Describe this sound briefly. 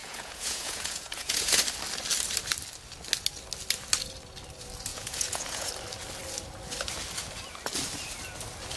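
Footsteps and rustling through dry brush.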